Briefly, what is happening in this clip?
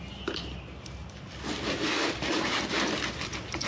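Handling noise.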